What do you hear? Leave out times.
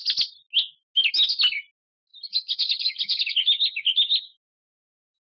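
European robin singing.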